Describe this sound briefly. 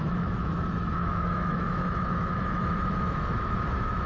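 Motorcycle engine under way with wind rushing past the microphone.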